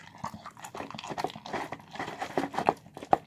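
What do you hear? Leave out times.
A dog eating soft cooked chicken and rice from a bowl: continuous, irregular wet smacking, lapping and chewing, with many quick clicks and knocks as its mouth works against the food and bowl.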